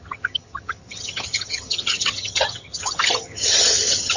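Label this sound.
water splashing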